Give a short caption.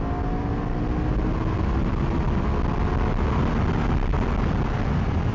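SRT 800X motorcycle engine pulling under acceleration.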